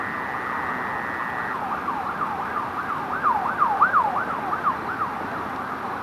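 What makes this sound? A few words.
siren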